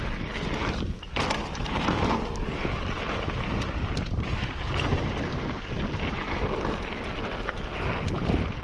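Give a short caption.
Wind buffeting the camera microphone over the rumble and clatter of a mountain bike rolling fast down a rocky dirt trail.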